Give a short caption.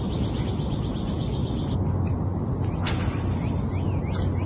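Outdoor ambience at a pond: a steady high-pitched insect drone, with scattered bird chirps and a few faint clicks.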